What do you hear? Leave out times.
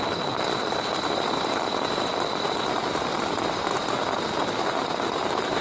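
Rain pattering on a tent and tarp, many close drops ticking through a steady hiss.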